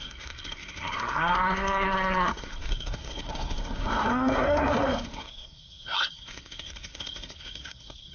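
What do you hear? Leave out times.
Cows mooing several times.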